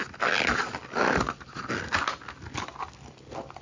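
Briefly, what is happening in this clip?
Hands squeezing and kneading a filled rubber balloon.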